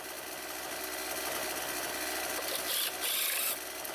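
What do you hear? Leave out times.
Cordless drill driving screws into a wooden cabinet top in five short runs.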